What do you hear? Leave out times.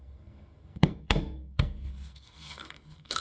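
Gloved hands rubbing butter into flour in a wooden bowl.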